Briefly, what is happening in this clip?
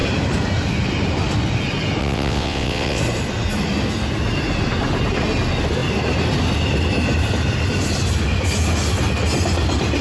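Florida East Coast intermodal freight train's double-stack and trailer cars rolling past close by: a steady rumble of steel wheels on rail.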